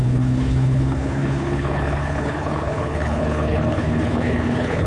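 A motor vehicle's engine running, a steady low hum whose pitch drifts slightly. Right at the end comes one sharp crack: the racket striking the ball on a serve.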